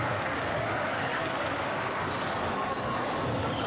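Basketball being dribbled on a hardwood gym court, with voices of players and spectators in the hall.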